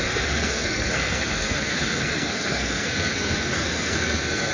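Steady, even background hiss, with a low rumble through most of it that eases off near the end.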